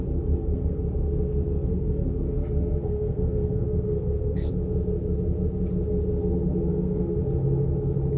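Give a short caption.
A standing diesel railcar, its engine idling, heard from inside the carriage: a steady low rumble with a constant hum.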